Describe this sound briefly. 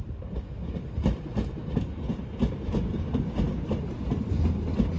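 Berlin U-Bahn train approaching and running into the station, its rumble growing louder.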